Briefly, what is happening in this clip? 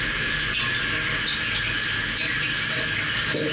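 Water running from a bathroom tap into a sink, with small irregular drips and splashes over a faint steady hum.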